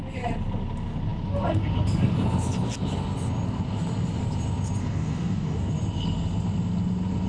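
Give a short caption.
Interior sound of a Mercedes-Benz Citaro C2 K city bus on the move, its OM936 six-cylinder diesel and automatic gearbox running.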